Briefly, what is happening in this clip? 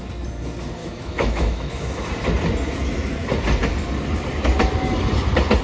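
Hiroden Green Mover APEX (5200 series) low-floor tram passing close by.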